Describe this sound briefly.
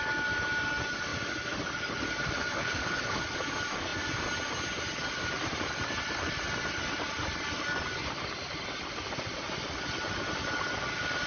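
Holztek PRO-R4F four-head CNC nesting router running, its spindles giving a steady whine over dense machine noise as the heads work a wood panel.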